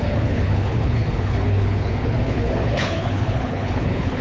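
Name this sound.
golf club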